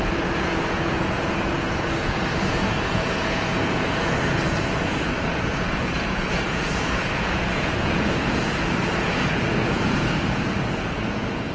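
Jet airliner engines running with a steady, even noise and a faint steady hum under it, fading away near the end.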